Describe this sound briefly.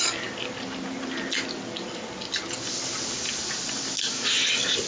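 A person slurping and chewing spicy instant ramen noodles, with scattered light clicks of a metal fork against the dish.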